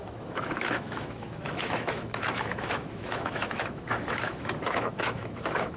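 A sheet of notebook paper rustling and crinkling as it is handled and crumpled, in quick irregular crackles.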